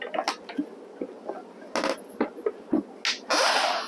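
A fold-out wooden saloon table being folded and turned by hand: a string of sharp clicks and knocks from its leaves and hinges, then a short scraping sound near the end.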